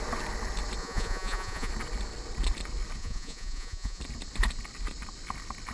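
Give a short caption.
Mountain bike riding down a rough dirt trail: tyres rolling over dirt and stones, with frequent knocks and rattles from the bike over bumps, and wind rumbling on the microphone.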